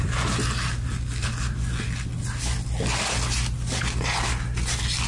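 Paper towel rustling and scraping faintly against a Case Trapper pocketknife as excess oil is wiped out of it, with one louder rustle a little past halfway.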